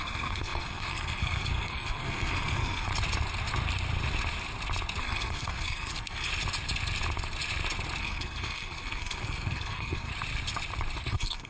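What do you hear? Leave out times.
Wind buffeting a GoPro microphone as a downhill mountain bike rides fast over a gravel track, with the tyres crunching and the bike clattering over bumps.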